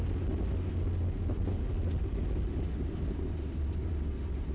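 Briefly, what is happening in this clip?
Cab sound of an Iveco Massif 3.0 HPT turbodiesel driving through snow in 4x2: a loud, steady low rumble of engine and tyres.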